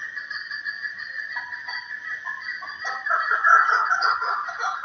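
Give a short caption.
Chukar partridges calling, a rapid run of repeated chuck notes.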